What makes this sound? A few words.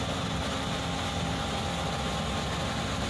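machinery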